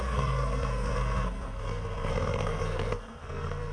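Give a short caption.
Diesel engine of heavy construction machinery working under load, its engine note rising and falling several times as the load comes and goes.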